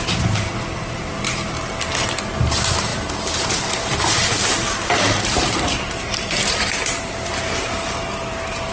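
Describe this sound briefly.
Objects being handled and set down: irregular clicks, taps and knocks.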